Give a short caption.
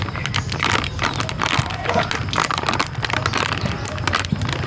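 Red plastic flour packet crinkling and crackling in a rapid, irregular run as it is shaken and squeezed to pour flour into a stainless steel bowl.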